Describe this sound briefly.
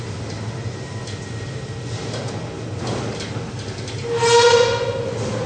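Glass passenger lift running with a steady low hum as it travels.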